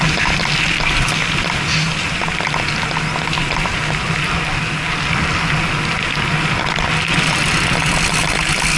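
Mountain bike rolling along a gravel forest road: tyres crunching over loose stones, with a steady stream of small clicks and rattles that grows busier about six and a half seconds in and again near the end.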